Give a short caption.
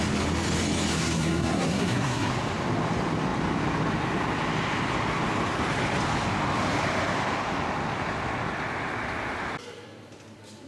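Road traffic.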